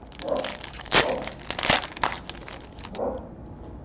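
Trading-card pack wrapper crinkling and crackling in the hands as a pack is opened, with a quick series of sharp crackles, loudest a little over a second in and around two seconds, then cards sliding against each other.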